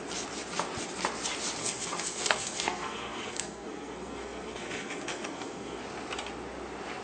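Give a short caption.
A small child's hands handling a card children's pull-tab picture book.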